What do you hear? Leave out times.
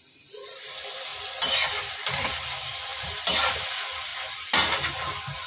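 Parboiled chicken pieces sizzling in a metal wok, with a metal spatula scraping and turning them in about five loud strokes over a steady frying hiss.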